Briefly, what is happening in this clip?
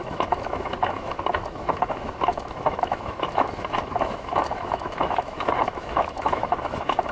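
A hang glider being carried at a walk: irregular knocking and rattling of its frame and hardware, with footsteps on grass and dry straw.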